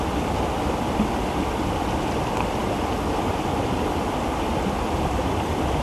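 Steady low rushing noise outdoors, with one soft knock about a second in.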